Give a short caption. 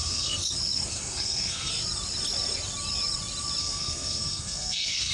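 Rural outdoor ambience of steady high-pitched insect chirring, like crickets, with a faint bird call.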